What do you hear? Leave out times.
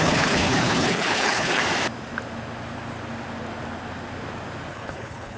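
Loud steady rushing of a waterfall over the steady hum of a tour boat's engine.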